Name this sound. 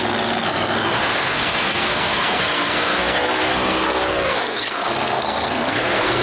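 dragster engine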